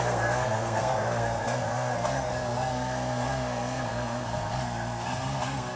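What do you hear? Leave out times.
Small two-stroke engine of a handheld lawn tool running, its pitch dipping and climbing again several times as the throttle is eased and opened.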